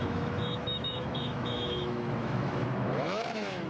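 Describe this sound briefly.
Motorcycle engine running steadily at road speed over a constant rushing noise.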